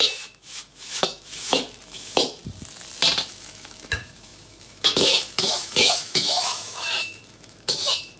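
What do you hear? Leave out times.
Metal ladle clanking and scraping against a wok as egg fried rice is stir-fried and tossed, with the rice sizzling.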